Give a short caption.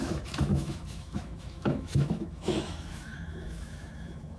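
Irregular knocks, clicks and rustles of close handling and movement at a door in a small room, with leash and collar hardware among them; a few louder knocks stand out.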